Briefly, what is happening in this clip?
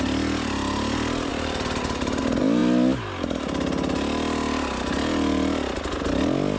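Two-stroke KTM 300 EXC TBI enduro engine being ridden, revving up and down repeatedly so its pitch keeps rising and falling.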